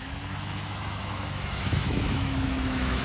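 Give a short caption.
A car running through snow, heard from inside: rushing engine and tyre noise with a low rumble, growing steadily louder as the car ploughs off the road into deep snow.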